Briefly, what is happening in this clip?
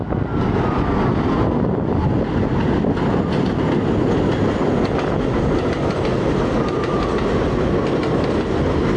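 A 10-car Bombardier R62A subway train pulling into an elevated station on the steel el structure.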